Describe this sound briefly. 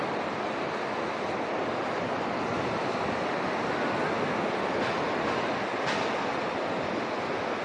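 Ocean surf breaking and washing up a sandy beach, a steady rushing wash.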